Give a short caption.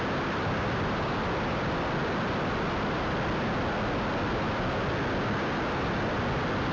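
Loud, steady rush of wind over a camera mounted on the tailplane of an Evektor EV-97 Eurostar light aircraft in flight, with the engine and propeller noise blended into it.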